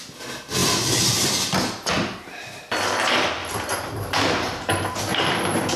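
Wooden CNC-enclosure base, a 2x4 frame with an OSB panel and casters, being flipped over: bumping and scraping of the lumber as it is tipped and set down, with a sharp knock a little before halfway.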